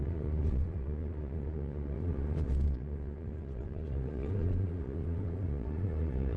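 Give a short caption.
Car cabin noise while cruising at highway speed: a steady low rumble of engine and tyres on the road with a faint steady hum, broken by a few short sharp clicks.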